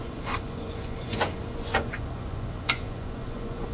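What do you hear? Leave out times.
Plastic wiring-harness plug being worked by hand onto the terminals of a Maytag washing machine timer: scattered light clicks and knocks of plastic against the timer's sheet-metal case.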